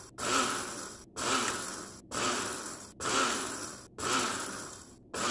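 Laralov electric blade coffee grinder pulsed six times, about once a second. Each burst is the 350 W motor spinning its stainless blades through coffee beans, starting suddenly and fading out before the next.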